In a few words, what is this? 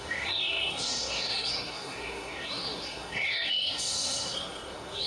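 bird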